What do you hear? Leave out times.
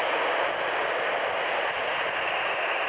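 Boeing 707 without a hushkit, its four JT3D turbofan engines running loud on the landing roll.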